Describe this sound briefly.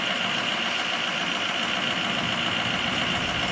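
6.0L V8 turbo-diesel engine of a 2005 Ford F550 idling steadily, with a steady high whine above the engine noise.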